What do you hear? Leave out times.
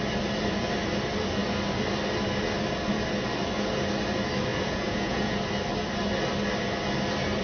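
Steady background noise: an even hiss with a constant low hum, unchanging throughout.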